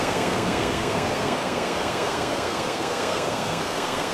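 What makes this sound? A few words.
surf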